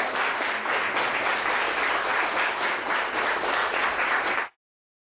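Audience applauding, a dense patter of many hands clapping, which cuts off abruptly near the end.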